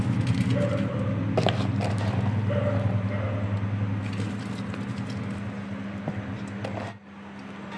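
Rice being dropped and pressed by hand into an aluminium pressure cooker: soft pattering and rustling of grains, with light clicks against the pot. A steady low hum runs underneath and drops away near the end.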